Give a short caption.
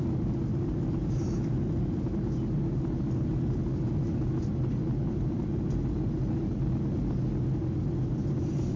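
Steady, loud cabin noise inside a Boeing 737-800 in descent: the drone of its CFM56 engines and the rush of air along the fuselage, heard from a window seat over the wing, with a low hum that does not change.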